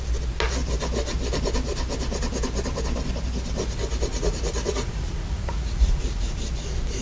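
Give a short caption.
Oil pastel stick held flat and rubbed back and forth over a black gesso-primed wood panel.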